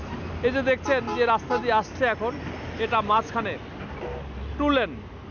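A man talking over the steady low rumble of highway traffic, with trucks and motorcycles on the road; the rumble grows louder for a moment near the end.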